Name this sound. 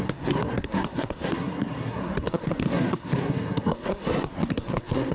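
fireworks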